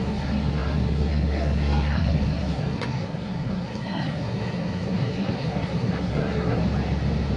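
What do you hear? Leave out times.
Steady low rumble and running noise inside a SMART diesel railcar travelling at speed.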